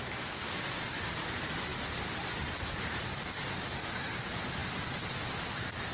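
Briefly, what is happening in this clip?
Steady rain falling on a wet flat concrete roof: an even hiss with scattered drop ticks.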